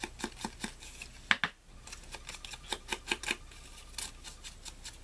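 A small ink applicator is rubbed and dabbed along the edge of a cardstock paper spiral, applying Abandoned Coral Distress Ink. It makes a run of short, irregular scratchy strokes with paper rustling, and there is one sharper tap about one and a half seconds in.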